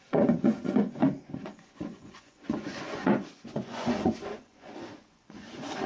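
Plywood box and its tilting frame handled and turned over on a wooden bench: a string of wooden knocks and clatters with sliding and rubbing between them, the sharpest knocks at the very start and about three seconds in.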